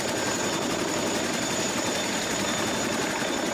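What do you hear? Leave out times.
Two small DC motors of a homemade toy helicopter spinning its two rotors: a steady whirring with a high, thin motor whine.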